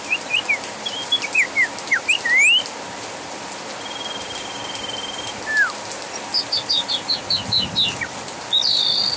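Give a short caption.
Small songbirds calling over a steady hiss of rain.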